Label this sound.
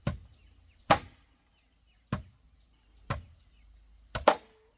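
tool strikes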